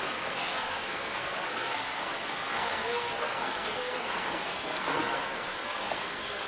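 Steady hiss of wet snow falling on tiled roofs and a wet cobbled street, with a few faint ticks.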